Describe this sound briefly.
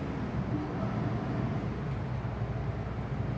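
Inside an MTR M-Train car, a low steady rumble and hum of the train.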